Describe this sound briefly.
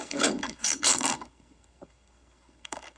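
Small plastic paint pots being pushed back into the slots of a clear plastic tray: plastic clicking, scraping and rubbing, in two bursts of handling.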